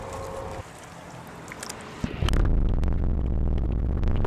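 Light handling noise, then about two and a half seconds in a splash as the camera goes under the river water with the released carp, followed by a loud, steady, low underwater rush with scattered clicks.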